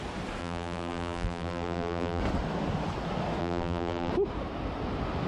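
Steady rushing of a waterfall and its creek, with one brief pitched blip about three-quarters of the way through.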